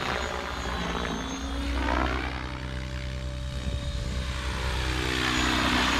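Blade 700X electric radio-controlled helicopter in flight, its motor and rotor whine shifting in pitch and swelling louder twice as it passes back and forth.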